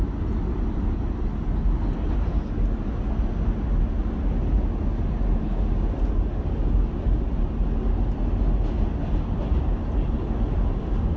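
New York City A-train subway car running, heard from inside the car: a steady, heavy low rumble of the train on the track, with a few faint clicks near the end.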